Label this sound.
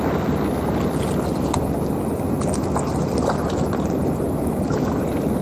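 water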